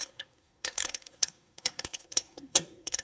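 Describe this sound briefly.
Torque wrench and socket tightening wheel lug nuts one after another.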